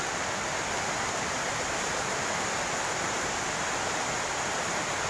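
Steady, even rush of water from a fast-flowing river running over rocks.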